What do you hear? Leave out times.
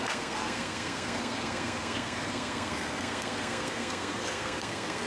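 Steady road noise of a car driving along a street.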